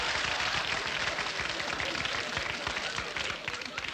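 Studio audience applauding and laughing after a joke, easing off slightly near the end.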